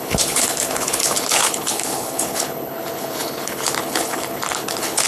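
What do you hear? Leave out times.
Intermittent crinkling and rustling of baking parchment and disposable plastic gloves as a pastry roll is handled in a baking tray.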